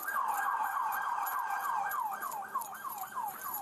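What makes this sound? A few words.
siren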